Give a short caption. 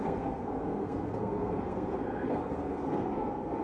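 Running noise inside a JR East E217 series electric train's motor car (equipment-renewed MoHa E216): the rumble of wheels on rail and the traction motors at a steady speed, with no braking or acceleration changes.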